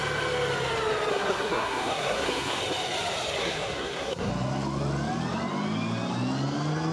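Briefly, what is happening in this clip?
CVR(T) light tracked armoured vehicle's engine driving past on the road, its pitch rising and falling again and again as it accelerates and changes gear.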